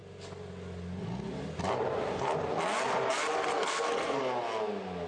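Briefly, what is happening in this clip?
A car engine revving hard, its pitch sweeping up and down repeatedly.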